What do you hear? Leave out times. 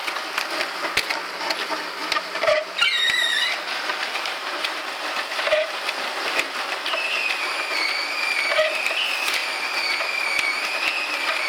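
An inkjet date-coding printer and its belt conveyor running steadily.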